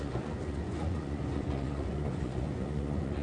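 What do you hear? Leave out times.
Long subway-station escalator running: a steady mechanical rumble with a constant hum, broken by occasional light clicks.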